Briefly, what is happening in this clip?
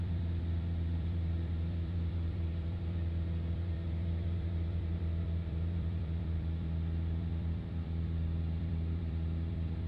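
Steady drone of a light propeller airplane's engine and propeller in cruise, heard inside the cabin: a strong low hum with several even tones above it that do not change.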